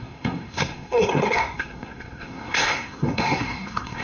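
A baby fussing with short whimpering cries, mixed with clinks of dishes and cutlery.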